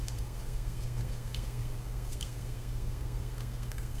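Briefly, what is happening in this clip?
Scattered faint clicks and ticks of a small screwdriver and metal parts as a screw is driven into a Penn Spinfisher 704Z spinning reel's rotor, over a steady low hum.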